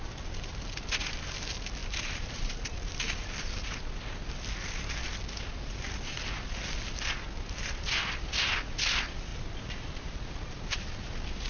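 Dry, grainy sand-cement mix being crushed in the hands and trickling through the fingers onto a gritty pile: a run of crunchy, hissing pours and crackles, with one sharp click near the end.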